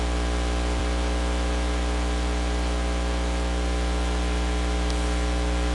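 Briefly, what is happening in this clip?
Steady electrical mains hum, a low tone with a stack of buzzing overtones, over a constant layer of hiss, with no other sound.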